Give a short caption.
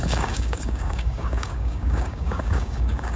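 Footsteps crunching in fresh snow as a dog and a person walk, heard as irregular soft crunches and clicks over a low steady rumble.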